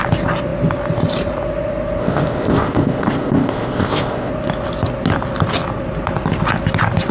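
Metal spoon stirring thick cocoa cake batter in a small bowl: irregular clicks and scrapes of the spoon against the bowl. A faint steady hum runs underneath.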